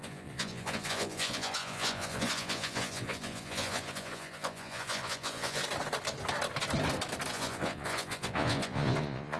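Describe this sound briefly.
Hydraulic garbage compactor crushing a wooden dresser.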